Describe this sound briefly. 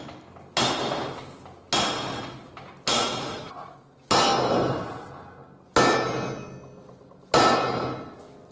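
Hammer blows on a warped welded steel piece to straighten it.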